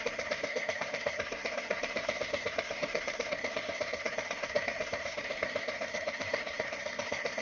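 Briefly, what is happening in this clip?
Small outrigger boat's engine running steadily at constant speed while trolling, a fast, even putter.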